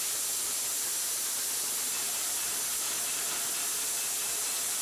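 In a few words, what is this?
arc welder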